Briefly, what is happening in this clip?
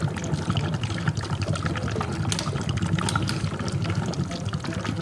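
Water churning with gas bubbles in an HHO electrolysis cell and its bubbler, a dense steady bubbling and crackling, over a low steady hum. The cell is running near full output, making about 10 to 12 litres a minute of hydrogen-oxygen gas.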